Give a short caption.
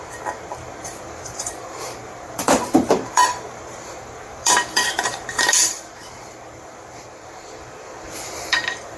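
Clinks and knocks of ceramic-coated aluminium pots, pans and their metal handles being handled while the handles are screwed on with a hand screwdriver. The clinks come irregularly, in small clusters.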